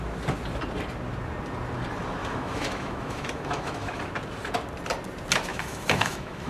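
Steady low room hum, with a run of irregular sharp clicks and rustles from about four and a half seconds in: someone handling things at an office desk.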